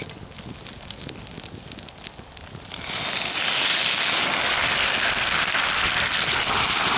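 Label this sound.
frying pan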